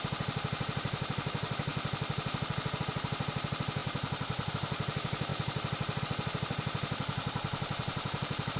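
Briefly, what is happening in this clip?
Small Yamaha F6 four-stroke single-cylinder outboard motor running steadily with an even firing beat, running well.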